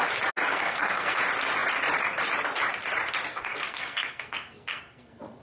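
An audience applauding at the end of a poem, the clapping thinning out and dying away about five seconds in.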